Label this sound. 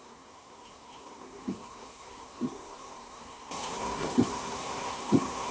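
knocking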